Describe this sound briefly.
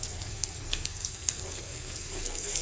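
Chopped garlic and chilli sizzling in hot oil in a nonstick frying pan: a steady fine hiss scattered with many small crackles and pops.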